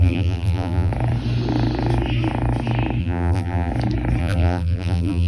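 A kitten purring steadily while it is stroked.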